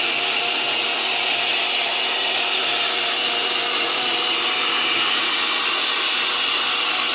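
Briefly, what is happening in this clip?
Small Baltra electric mixer grinder running steadily at full speed, with a continuous motor whine over the rush of the blades, blending boiled carrot and water into a thin purée.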